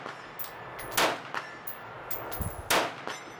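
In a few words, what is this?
rifle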